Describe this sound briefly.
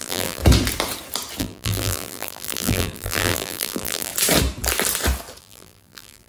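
Sticky slime mixed with small foam beads being stretched, poked and squished by hand, giving wet crackling and popping. It comes in three stretches with short silent pauses between them.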